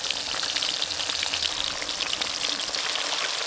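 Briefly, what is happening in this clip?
Rupchanda (pomfret) fish pieces deep-frying in hot oil in a wok, a loud, steady sizzle.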